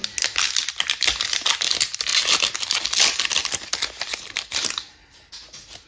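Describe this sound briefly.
Foil Pokémon booster pack wrapper crinkling and tearing as it is opened.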